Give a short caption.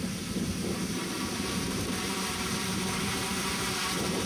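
Electric RC tricopter's three motors and propellers whirring steadily in flight.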